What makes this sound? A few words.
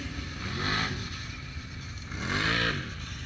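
ATV engine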